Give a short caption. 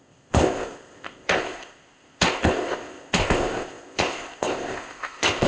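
A 4-inch 25-shot cake firework firing its shots one after another, each a sharp bang with a fading echo.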